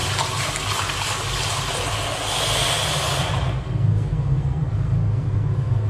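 Street traffic: a vehicle engine running with a rush of passing noise that dies away about three and a half seconds in.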